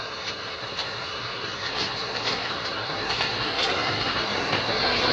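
D10H diesel locomotive with a Caterpillar engine running as it rolls past at low speed, growing steadily louder as it approaches. Its wheels give a series of sharp clicks as they cross rail joints.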